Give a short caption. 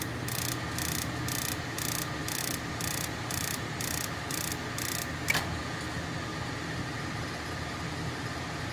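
Gas furnace running with a steady hum.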